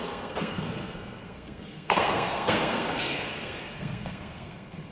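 Badminton rackets striking a shuttlecock during a rally: sharp smacks, three loud ones about half a second apart around two to three seconds in, each ringing on in a large reverberant hall.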